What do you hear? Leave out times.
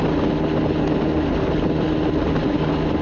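Outboard motor of a flats skiff running steadily at cruising speed, a constant drone with wind and water noise over it.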